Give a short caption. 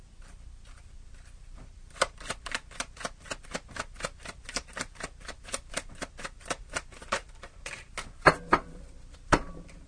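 Tarot cards being shuffled by hand.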